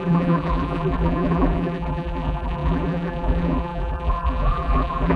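Honda Elite scooter's engine running steadily while riding, under steady wind noise on the microphone; a faint higher tone comes in briefly near the end.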